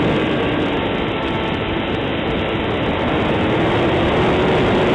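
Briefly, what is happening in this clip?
Motor and propeller of a scratch-built Depron foam RC plane running steadily in flight, heard from on board over heavy wind rush.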